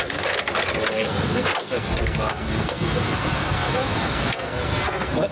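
Background chatter of a group of people talking outdoors over a steady noisy bed, with scattered sharp knocks and clatter throughout.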